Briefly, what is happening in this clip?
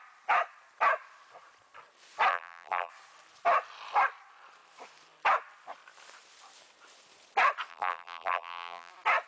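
German Wachtelhund (German spaniel) barking over and over at a raccoon dog holed up under spruce branches.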